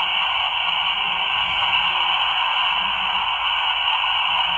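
A steady hiss like radio static, played back through a computer's speaker during a Sony Xperia ringtone.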